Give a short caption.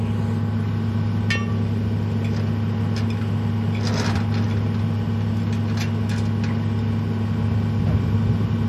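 Excavator engine idling steadily, with scattered sharp metallic clinks and clanks of a steel lifting chain being hooked onto a blade frame.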